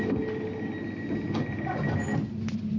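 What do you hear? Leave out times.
Class 345 train's door-closing warning.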